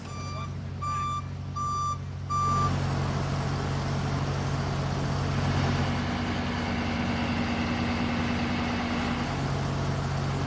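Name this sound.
reversing alarm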